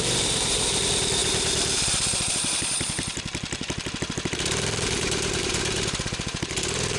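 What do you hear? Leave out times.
Briggs & Stratton small single-cylinder engine on a 1968 Bird mini bike running with its rear wheel off the ground, revved up and let back down again and again.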